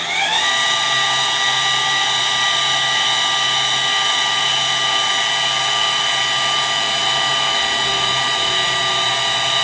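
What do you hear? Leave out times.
Celestron CGX telescope mount's motors slewing at full speed to a star.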